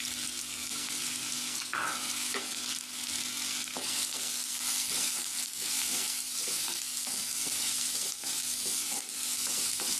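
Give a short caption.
Chopped onions sizzling in hot oil in a non-stick pan, with a steady hiss and scattered clicks and scrapes of a wooden spatula as they are stirred to fry soft.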